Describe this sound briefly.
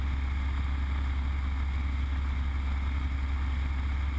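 Yak-52's Vedeneyev M-14P nine-cylinder radial engine and propeller droning steadily in cruise flight, heard inside the cockpit. A deep, even hum dominates, with a hiss of airflow over it. Nothing changes throughout.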